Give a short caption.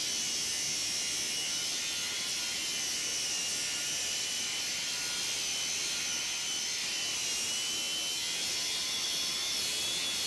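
Kress KU801 angle grinder's cut-off disc cutting a rusty metal bar: a loud steady grinding hiss with a high whine.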